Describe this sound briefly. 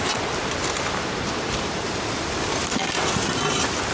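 Metal pry bar scraping and clinking against a large rock and a log as they are levered over dirt, in a series of irregular scrapes and knocks.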